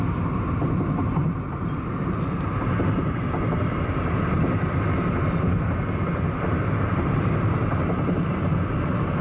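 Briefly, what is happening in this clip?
Steady road noise inside a car driving at highway speed: tyres and engine running with an even drone.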